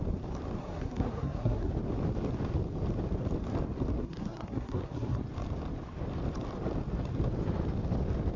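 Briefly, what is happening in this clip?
Wind rumbling on the microphone of a camera mounted on a moving bike, mixed with tyre and road noise.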